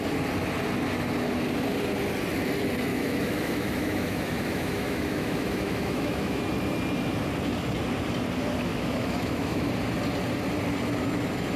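Diesel engines of several sugarcane grab loaders running together: a steady, even engine hum with no revving.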